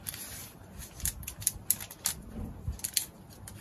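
Thin protective plastic wrap crackling in short, irregular clicks as it is peeled off a green iPad Air 4, with a soft low knock of the tablet being handled about three seconds in.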